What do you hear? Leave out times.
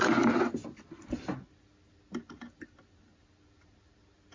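Handling noise on a workbench: the hardboard panel carrying metal-cased guitar potentiometers and a selector switch is shifted and knocked, and hand tools clink against the parts. The rubbing and clatter come in three short bouts, with scattered small clicks between them.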